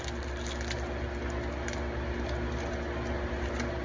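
Garlic cloves being peeled by hand on a plastic cutting board: faint crinkling and small clicks of the papery skins coming off, over a steady low hum.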